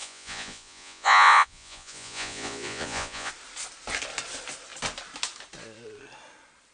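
Footsteps and knocks on a debris-littered wooden floor as someone walks through a small derelict cabin, with one loud, short squeak about a second in.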